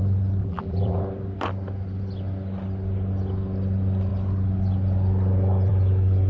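A steady low mechanical hum throughout, with a few sharp clicks from handling plastic tackle, the loudest just over a second in.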